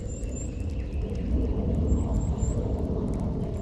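Irregular low rumble of wind buffeting the camera microphone outdoors, growing louder about one and a half seconds in, with a few faint, short, high chirps in groups of two or three.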